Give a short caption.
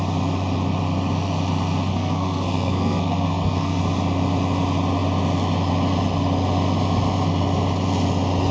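New Holland TM155 tractor's six-cylinder diesel engine running steadily under load while pulling a five-furrow plough, growing louder as it approaches.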